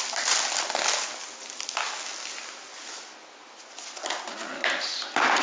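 Plastic shrink wrap being torn and peeled off a Blu-ray steelbook case, crinkling and crackling, with a brief lull about three seconds in, then more crinkling and a few sharp clicks near the end.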